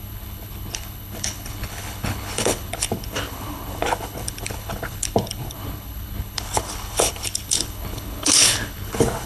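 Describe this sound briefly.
Utility knife blade scratching and ticking as it slits the clear seal stickers on a small cardboard box.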